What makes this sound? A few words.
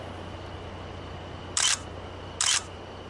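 camera shutter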